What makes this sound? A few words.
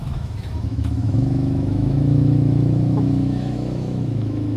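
sickle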